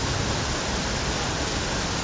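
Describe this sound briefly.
Steady rush of running water.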